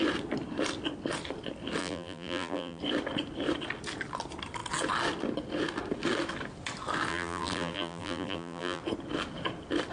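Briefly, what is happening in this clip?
Close-miked crunchy chewing of a spicy papaya salad with iceberg lettuce, a dense run of wet, crisp crackles.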